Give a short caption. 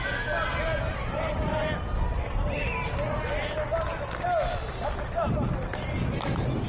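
Distant high-pitched girls' voices of softball players, calling out and cheering across the field.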